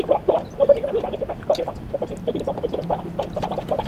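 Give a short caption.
Close-up chewing of crunchy shredded-cabbage salad and kimbap: rapid, irregular crisp crunches and mouth clicks.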